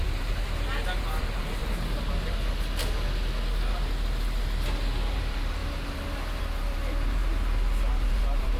cologne, south, chlodwigplatz, baustelle &martinshorn - cologne, south, chlodwigplatz, baustelle & martinshorn
soundmap: cologne/ nrw
grossbaustelle chlodwigplatz nachmittags
project: social ambiences/ listen to the people - in & outdoor nearfield recordings